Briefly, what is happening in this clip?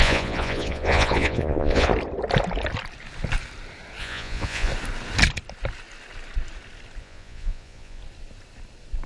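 Ocean surf and foaming whitewash rushing around a GoPro held at water level, with water splashing against the camera.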